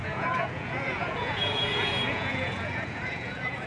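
Busy street-market noise: traffic running by and a babble of voices. A brief high-pitched tone sounds in the middle.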